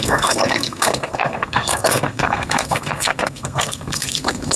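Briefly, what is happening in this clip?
Close-up eating sounds of a person biting meat off the bone and chewing saucy curry and rice: a steady run of many small wet smacks and clicks.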